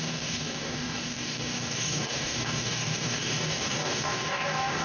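Meat and cabbage sizzling steadily on an electric grill plate, with a couple of light clicks from metal tongs as the pieces are turned.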